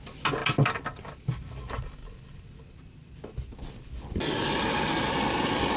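Sharp handling clicks and knocks of tools and wire, then a heat gun starts about four seconds in and blows with a steady whir, shrinking heat-shrink tubing over a soldered wire splice.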